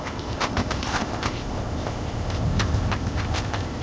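A sharp knock right at the start, then scattered light crunching footsteps on wood-chip mulch over a low rumble.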